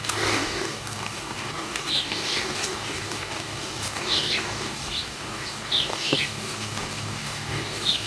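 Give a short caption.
Shepherd puppies playing with an adult dog: scattered short, high yips and squeals with scuffling among them. A low hum comes and goes underneath.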